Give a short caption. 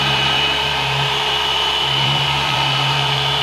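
Dual-action polisher running steadily with its pad on car paint during paint correction.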